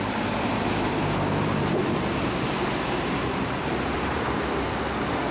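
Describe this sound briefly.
Electric multiple unit passing close by on the tracks.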